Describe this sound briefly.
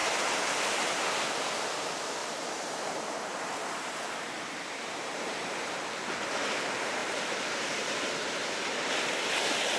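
Ocean surf breaking and washing up the beach.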